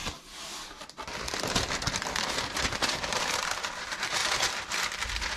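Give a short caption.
Baking paper rustling and crinkling as it is handled and spread over a baking tray.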